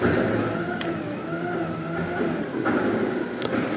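Natural-gas-powered automated side-loader garbage truck running, a steady, fairly faint hum with a slightly wavering pitch and a couple of light clicks.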